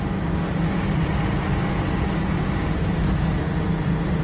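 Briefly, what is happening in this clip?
Scania K94UB bus's rear-mounted Scania DC9 nine-litre five-cylinder diesel engine running under way, heard from inside the passenger cabin.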